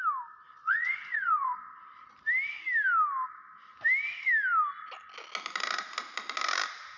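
Common hill myna whistling four clear notes about a second and a half apart, each rising then falling in pitch. About five and a half seconds in comes a short burst of harsh, crackling noise.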